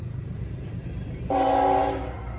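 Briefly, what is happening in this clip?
A freight train's diesel locomotive air horn and the rumble of the passing train.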